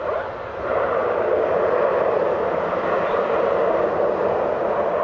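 Panavia Tornado IDS's twin RB199 turbofan engines running with a steady jet roar as the aircraft rolls along the runway after landing. The roar grows louder about a second in and holds.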